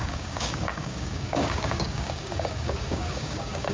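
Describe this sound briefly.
Dungeness crab, corn and sliced hot links sizzling in a wok as they get a final toss.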